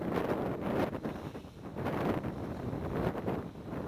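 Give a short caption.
Wind buffeting the camera microphone: a loud rushing that rises and falls in gusts.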